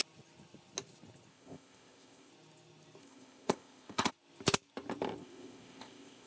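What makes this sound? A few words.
miter saw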